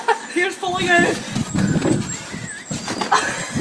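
Two people laughing and squealing, their voices sliding up and down in pitch, with a few short sharp snaps near the start and again about three seconds in.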